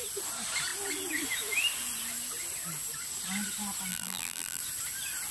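Rural outdoor ambience: scattered short bird chirps over a steady high-pitched hiss, with a few faint low calls.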